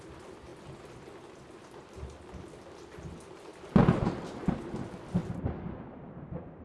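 Steady rain with a loud thunderclap about three and a half seconds in that rumbles on for a couple of seconds. The sound then turns muffled and fades away.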